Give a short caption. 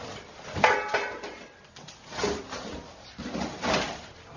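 Large cardboard shipping boxes being shoved and shifted about.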